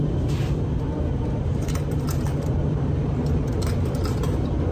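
Coins clicking into a coin-operated dryer's slot one at a time, as a scatter of faint, irregular clicks over the steady hum of laundromat dryers running.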